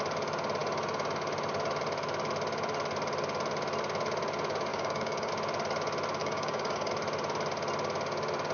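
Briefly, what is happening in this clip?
Cine film projector running: a steady mechanical clatter from the film-advance mechanism.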